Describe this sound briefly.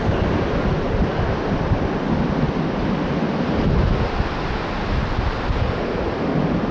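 Steady rush of sea surf on the shore, mixed with wind buffeting the microphone as a flickering low rumble.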